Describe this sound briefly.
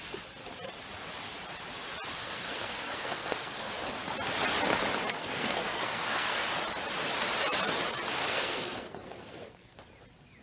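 Silver plastic tarp, the boat's winter cover, rustling as it is pulled off and dragged along.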